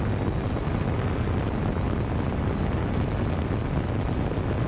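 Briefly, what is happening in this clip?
3DR Solo quadcopter's electric motors and propellers running steadily and loudly, heard close up from the camera mounted on the drone, with a low steady hum under the whir.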